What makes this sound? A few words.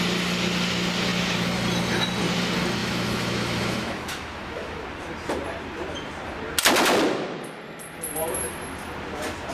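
machine gun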